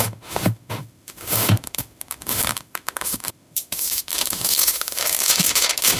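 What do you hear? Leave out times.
Hands handling a cardboard phone box, with scattered taps, knocks and clicks.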